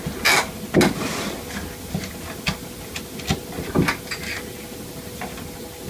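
Bearded dragon biting into chopped vegetables in its dish: irregular small clicks and crunches from its jaws. Two louder ones come about half a second apart near the start.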